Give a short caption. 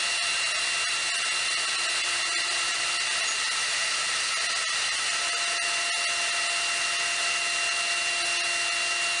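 TeknoMotor high-speed milling spindle driving a 4 mm endmill dry through aluminium: a steady high-pitched whine over the hiss of cutting.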